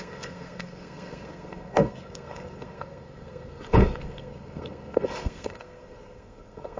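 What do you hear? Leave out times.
Hatchback car door and rear hatch being handled: a run of clicks, rattles and sharp knocks.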